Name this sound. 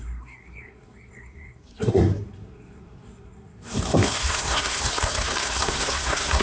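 running water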